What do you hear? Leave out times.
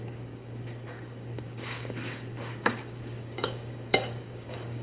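Metal cutlery clinking and scraping against a ceramic dinner plate while eating, with about seven sharp clinks scattered through.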